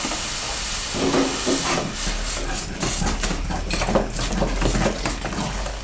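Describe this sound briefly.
Wooden spoon stirring a thick, creamy chicken filling in a stainless steel pot: many small irregular scraping and squelching strokes over a faint steady hiss.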